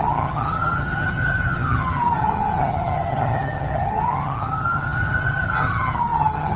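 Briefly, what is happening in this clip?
Emergency vehicle siren wailing.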